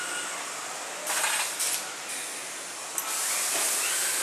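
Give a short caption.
Automated crate stacker running.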